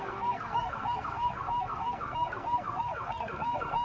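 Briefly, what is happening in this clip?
Emergency-vehicle siren on a busy street.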